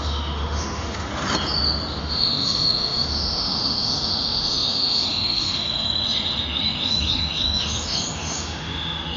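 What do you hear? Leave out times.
Insects chirping in fast, high-pitched pulsed trains, with a bird calling now and then and a low rumble underneath.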